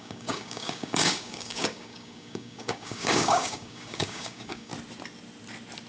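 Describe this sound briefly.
Knife blade slitting and scraping packing tape on a cardboard shipping box: short, irregular scrapes and sharp clicks.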